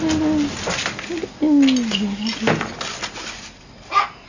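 Newspaper crackling and rustling under a young blue-and-gold macaw as it rolls off its back and scrambles to its feet. Two low, falling voice-like tones are heard in the first half.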